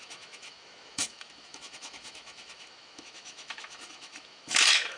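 Eraser rubbing over pencil lines on paper in light, repeated strokes, with a click about a second in and a short, loud rush of noise near the end.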